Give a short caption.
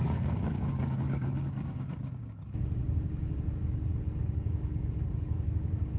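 A built truck's engine running hard through a full exhaust: a loud, continuous drone whose pitch climbs slowly.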